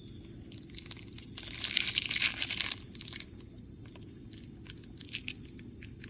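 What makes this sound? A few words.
insects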